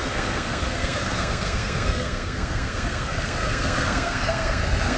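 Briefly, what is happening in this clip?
Sea waves washing onto a beach, with a louder surge now and then.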